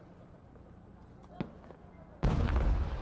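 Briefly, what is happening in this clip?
Aerial firework display with 8-inch (No. 8) shells.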